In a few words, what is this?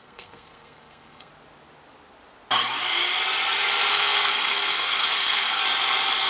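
circular saw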